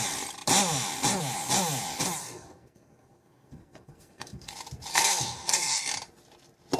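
Handheld stick blender grinding snack crackers in a plastic cup, run in three bursts: a long one of nearly three seconds near the start and two shorter ones later, its motor whine sliding in pitch as the load changes.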